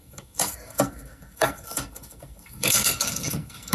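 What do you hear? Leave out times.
Congo African grey parrot chewing and tearing the cardboard of a tissue box with its beak: faint, irregular crunches and crackling clicks.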